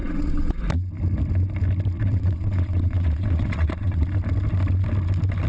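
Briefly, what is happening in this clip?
Mountain bike riding a rough dirt trail, heard through a GoPro HD2 mounted at the saddle: a loud, steady low rumble of ground and frame noise.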